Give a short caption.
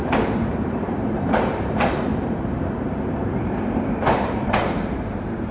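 Passenger train coaches rolling past on the platform line.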